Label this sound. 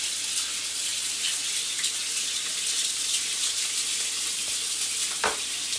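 frying pan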